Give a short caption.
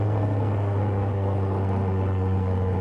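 Ford 2.0 Zetec four-cylinder engine of an MG Midget heard from the open cockpit, pulling hard on track.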